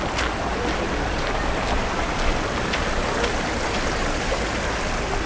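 Footsteps crunching on a path at a walking pace, about two a second, over a steady outdoor rushing background.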